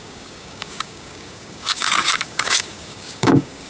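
Metal-on-polymer clicks and rattles of a Glock 17 pistol being taken apart, its slide coming off the frame: several quick clicks about two seconds in, then a single thud.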